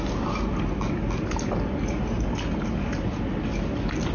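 Close-up drinking sounds: gulps and small wet mouth clicks as a dark drink is swallowed from a glass mug, over a steady low hum.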